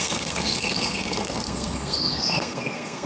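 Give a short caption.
Small birds chirping in short repeated calls, with scattered sharp knocks and clicks.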